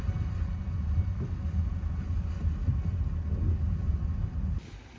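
Steady low rumble of a car driving, road and wind noise, which drops to a quieter level near the end.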